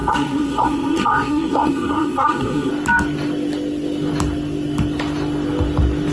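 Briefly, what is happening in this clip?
Mobile phone keypad DTMF tones.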